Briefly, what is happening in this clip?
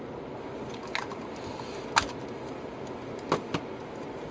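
Hard plastic LEGO Technic parts and remote controls clicking and knocking as they are handled: a handful of short sharp clicks.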